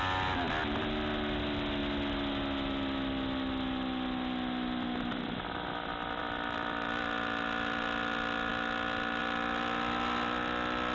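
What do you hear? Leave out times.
Kawasaki Ninja 250R's parallel-twin engine running hard under way, its note rising and falling and dipping briefly several times, over steady wind rush.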